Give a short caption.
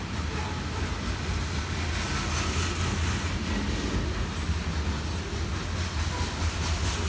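Freight train of covered hopper cars rolling past: a steady low rumble of steel wheels on rail with running clickety-clack as they cross the rail joints, and a few sharper high clicks along the way.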